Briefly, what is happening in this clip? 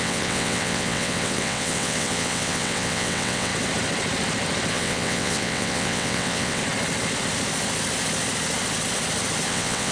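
Band sawmill running steadily, its band blade cutting lengthwise through a gmelina log, with a constant mechanical drone.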